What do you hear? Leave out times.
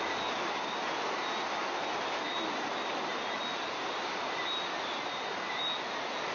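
Hurricane wind blowing outdoors: a steady rushing noise that holds at much the same level throughout, without distinct gusts standing out.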